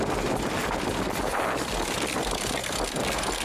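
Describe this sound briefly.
Wind buffeting the microphone and water rushing along a sailing yacht's hull, over a low steady engine hum.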